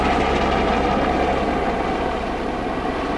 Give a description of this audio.
Bach und vor allem Helikopter mit Baumaterial auf der Alp, Wetter durchzogen, nicht so heiss wird es heute, Gewitter sind möglich.